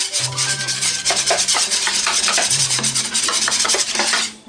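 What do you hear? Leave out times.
Wire whisk beating a thick beer batter in a metal baking tray.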